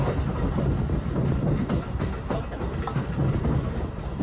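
Railway train rolling slowly, its wheels knocking irregularly over rail joints over a low rumble.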